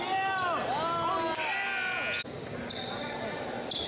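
Basketball shoes squeaking on a hardwood gym floor during play, several quick rising-and-falling squeaks in a row, in a large echoing hall. A shrill steady tone sounds for under a second near the middle, then the sound changes abruptly.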